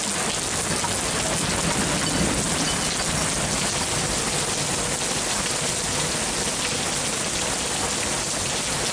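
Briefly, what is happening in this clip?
Heavy thunderstorm rain with dime-size hail falling, a steady hiss throughout.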